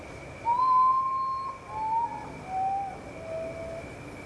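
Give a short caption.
A bird call of four clear hooting notes, each lower than the last, the first held longest, over a faint steady high insect-like drone.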